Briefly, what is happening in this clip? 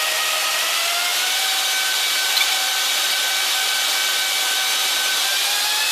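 A bank of twelve 700-horsepower wind-tunnel fans blowing a steady rush of air, with a fan whine that steps up in pitch several times as the wind speed is raised from about 35 to 73 mph.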